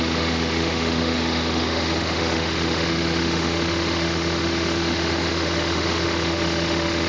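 Light aircraft's piston engine and propeller, heard from inside the cabin: a loud, steady drone that holds one pitch.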